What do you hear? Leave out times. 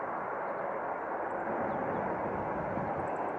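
Boeing 747-400 jet airliner's four engines running at taxi power, a steady rushing noise with no rise or fall, with a few faint bird chirps over it.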